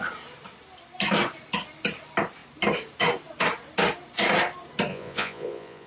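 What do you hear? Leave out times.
Spatula knocking and scraping against a skillet while ground meat in tomato sauce is chopped up and stirred.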